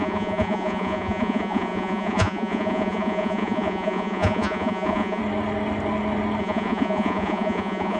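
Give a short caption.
Electric stand mixer running at a steady speed, its beater turning flour and butter in a stainless steel bowl, with a few sharp clicks along the way.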